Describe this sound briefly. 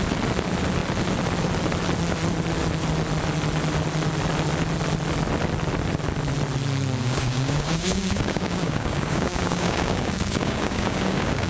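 Multirotor drone's electric motors and propellers humming steadily, recorded by the onboard camera, with wind rushing over the microphone.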